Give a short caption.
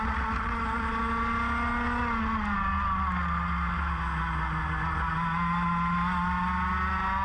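Racing kart engine at high revs, heard from an onboard camera.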